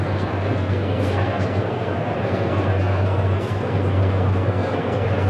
Soundscapes > Indoors
a recording from the top of a large shopping center. with lots of people moving around in the distance and foreground
people, general-noise